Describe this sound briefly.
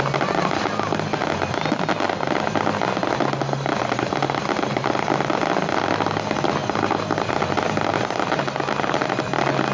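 A fireworks display: shells bursting overhead with a dense, continuous barrage of bangs and crackles.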